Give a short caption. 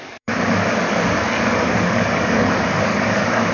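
Small waterfall splashing over rocks into a pool.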